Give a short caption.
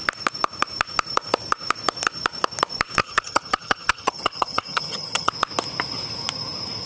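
Cleaver chopping raw snake meat into mince on a round wooden chopping board.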